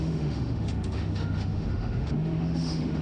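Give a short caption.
Case 621G XT wheel loader's diesel engine heard from inside the cab, revving up and settling back down again and again through its working cycles. A beeping alarm sounds in three short spells.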